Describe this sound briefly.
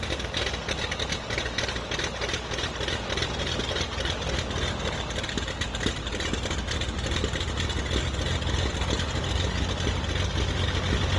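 Twin piston engines of a 1969 Beechcraft D55 Baron, both Continental six-cylinders, running at idle with propellers turning.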